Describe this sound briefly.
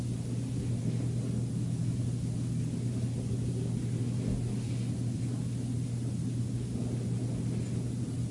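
A steady low hum and rumble that holds at one level throughout.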